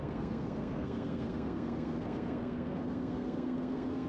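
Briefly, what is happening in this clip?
Sportbike at very high speed on a highway: heavy wind rush on the helmet-camera microphone.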